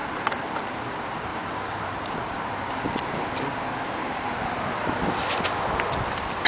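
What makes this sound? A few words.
traffic noise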